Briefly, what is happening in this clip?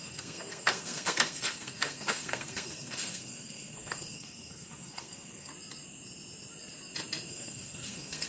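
Plastic rear cover of a 55-inch TCL LED TV being worked loose and lifted off its frame by hand.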